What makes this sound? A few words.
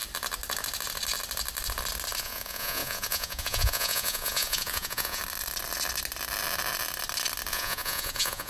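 welder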